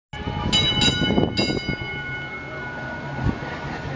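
Tram's bell struck three times in quick succession, its ringing fading out over a couple of seconds, over the low rumble of the tram running along its rails.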